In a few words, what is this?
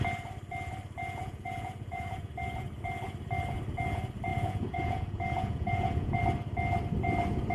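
train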